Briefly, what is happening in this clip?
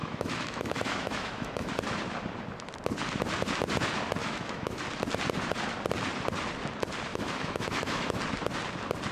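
Professional fireworks display: a dense, continuous barrage of shells bursting, with many sharp bangs and crackling reports following one another without pause.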